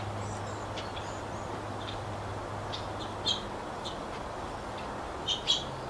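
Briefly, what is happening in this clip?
Small songbirds chirping and calling in short high notes and quick trills.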